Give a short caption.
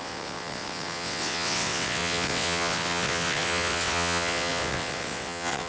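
A vehicle approaching.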